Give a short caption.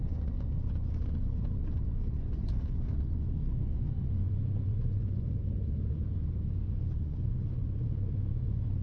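Cessna 172's piston engine and propeller running at low power, heard inside the cockpit.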